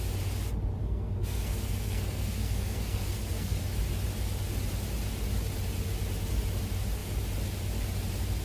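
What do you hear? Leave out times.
Steady road and engine drone inside a moving vehicle's cab.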